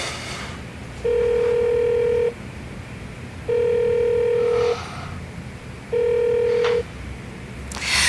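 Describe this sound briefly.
Telephone ringback tone.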